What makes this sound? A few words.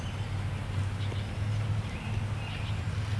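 bird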